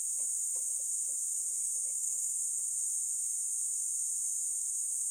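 Steady high-pitched chorus of insects, with faint light clicks and taps of a metal mount adapter being handled.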